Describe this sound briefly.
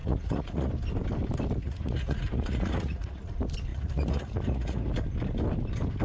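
Horse's hoofbeats at a jog, a quick run of knocks over a steady low rumble.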